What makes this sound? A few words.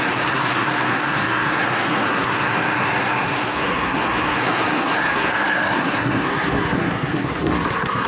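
truck engine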